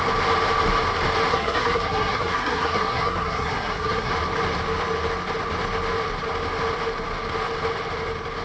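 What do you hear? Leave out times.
Onboard sound of a Honda NC750S DCT motorcycle on the move: engine running under wind and road noise, with a steady high whine throughout.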